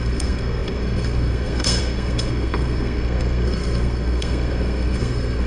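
Light clicks and taps of small parts being handled as the power antenna mast is fitted into its motor and spool housing, with one sharper click about one and a half seconds in, over a steady low hum.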